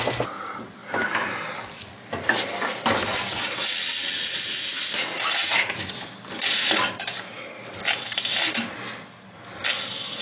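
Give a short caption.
Trapped air hissing out of a hot-water heating convector's bleed valve opened with a screwdriver.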